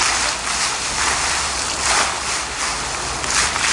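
Fountain water jets spraying and splashing back into the pool: a steady rushing hiss that swells and eases about once a second as the jets rise and fall.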